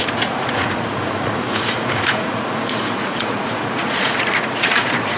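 Steady room hum with scattered short clicks and brief rustles, about ten in all, the loudest about four and a half seconds in.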